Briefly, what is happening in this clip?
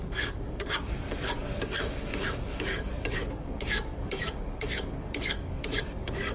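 Hand file rasping back and forth across the bevel of a 4142 steel hot-cut chisel clamped in a vise, shaping and rounding the cutting edge's faces.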